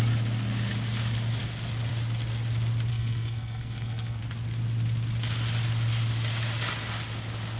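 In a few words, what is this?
engine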